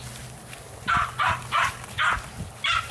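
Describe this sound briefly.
West Highland white terrier puppies yapping.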